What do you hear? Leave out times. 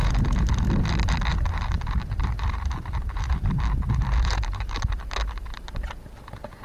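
Riding a bicycle on a paved path: a steady low wind-and-road rumble on the microphone, with frequent small clicks and rattles from the bike and camera.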